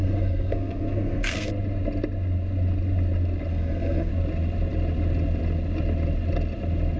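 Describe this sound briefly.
ATV engine running steadily at low speed over a rocky trail.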